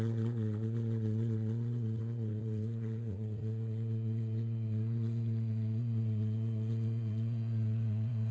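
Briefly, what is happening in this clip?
Twin pulse jet engines on a riding lawn mower running with a loud, steady low drone on one even pitch with overtones.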